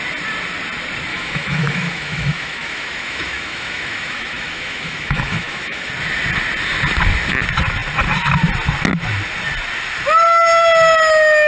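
A few sharp knocks and thumps of climbing through a wooden play structure over a steady background din, then, about ten seconds in, a child's long high-pitched yell, held and slowly falling in pitch, as the slide ride begins.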